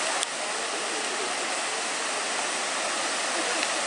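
Steady rush of several waterfalls pouring into a lake, with a single short click about half a second in.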